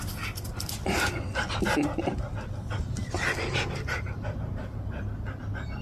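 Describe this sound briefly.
Husky panting in quick, even breaths close by.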